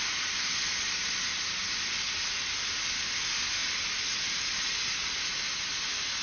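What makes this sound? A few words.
hiss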